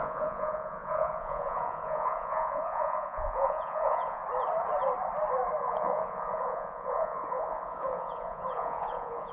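A pack of hunting hounds baying and yelping together, a continuous chorus of many overlapping voices.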